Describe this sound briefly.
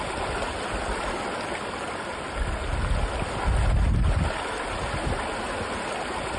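Shallow waterfall running in a thin sheet over rock, a steady rushing splash.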